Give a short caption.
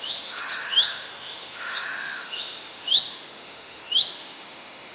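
Forest birds calling.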